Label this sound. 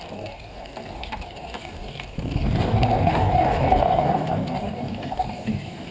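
scuba bubbles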